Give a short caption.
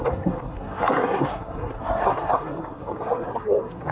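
Water sloshing and splashing, with scattered small splashes and voices in the background.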